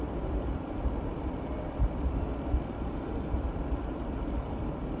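A steady low rumble of background noise, with a few faint knocks of a kitchen knife on a plastic cutting board as carrots are cut into julienne strips.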